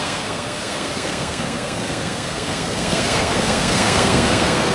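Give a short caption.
Sea waves breaking and washing up on a sandy beach.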